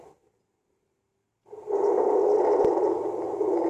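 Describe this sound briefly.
Loud rushing, static-like noise in two stretches.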